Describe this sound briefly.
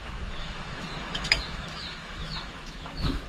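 Chickens calling.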